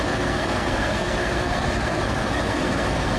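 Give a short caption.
Arctic King WPPD14CT9N portable air conditioner running, a steady fan-and-compressor hum holding several constant tones.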